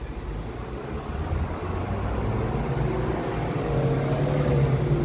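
Road traffic: a motor vehicle's engine running close by, getting louder over the second half.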